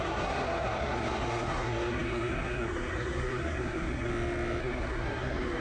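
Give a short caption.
Portable air compressor running steadily while it inflates tyres, a continuous motor drone at an even pitch.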